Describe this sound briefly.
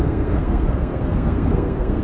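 Royal Enfield Interceptor 650's parallel-twin engine running at road speed under the rider, mixed with heavy wind rush on a helmet-mounted camera.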